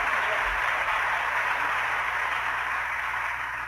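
Audience applauding steadily, then trailing off sharply near the end.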